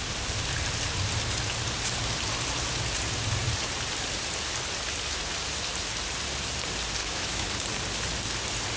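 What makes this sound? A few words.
rain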